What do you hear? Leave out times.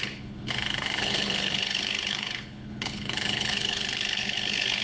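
Wood lathe motor humming steadily while a hand-held steel turning tool cuts the spinning wooden sphere, taking the bulk of the waste off to bring it round.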